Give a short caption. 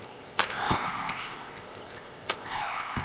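Badminton rally.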